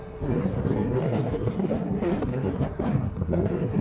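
Wind buffeting the microphone over a crowd of spectators chattering and calling out as a penalty kick is about to be taken.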